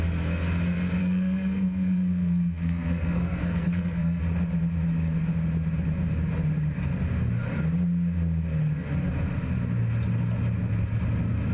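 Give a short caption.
Race car engine heard from inside its stripped, caged cabin, running hard at track speed.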